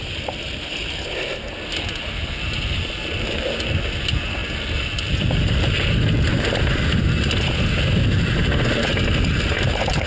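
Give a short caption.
Mountain bike coming down a rocky dirt trail: tyres rumbling over gravel and rock, with frequent clatter and rattling knocks from the bike, and wind rushing on the microphone.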